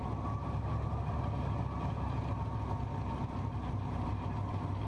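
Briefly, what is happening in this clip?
Dirt track race car engine running at steady, unchanging revs, heard from inside the car's cockpit.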